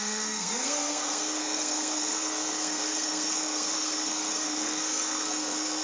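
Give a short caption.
Vitamix blender grinding old-fashioned oats into oat flour. The motor starts with a rising whine and runs loud and steady over the hiss of the oats.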